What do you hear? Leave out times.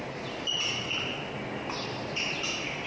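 Felt-tip marker squeaking on a whiteboard while a word is written.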